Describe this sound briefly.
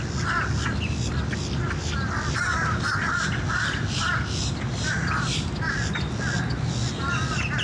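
Many birds calling at once: a dense, unbroken chorus of short repeated calls with no pause.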